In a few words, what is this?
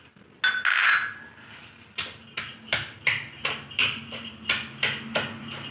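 mortar and pestle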